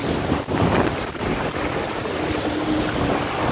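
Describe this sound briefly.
Water rushing and splashing along the hull of a Laser sailing dinghy planing through choppy water in strong wind, with wind buffeting the microphone.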